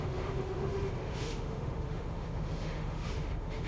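Heavy diesel earthmoving machinery running steadily with a low rumble; a steady whine fades out about halfway through.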